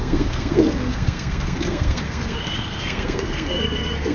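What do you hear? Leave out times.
Domestic pigeons cooing over and over, low wavering calls one after another.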